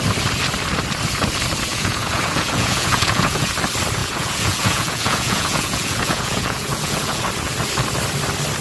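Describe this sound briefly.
Outboard motor of an open wooden river boat running steadily at speed, with water rushing and spraying along the hull and wind buffeting the microphone.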